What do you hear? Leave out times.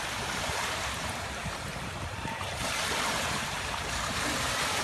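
Small waves breaking and washing up onto a sandy beach.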